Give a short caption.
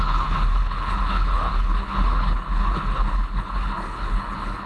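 Motorcycle riding at road speed, heard from a camera on the bike: a steady rush of engine and wind.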